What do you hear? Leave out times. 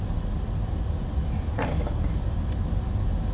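Small metal tools and hardware clinking and tapping as a hex driver and screws work against a carbon-fibre drone frame.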